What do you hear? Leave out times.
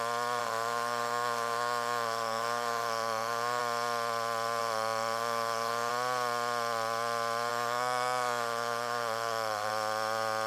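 Vintage two-stroke chainsaw at full throttle bucking a log, its pitch wavering as the chain loads in the cut.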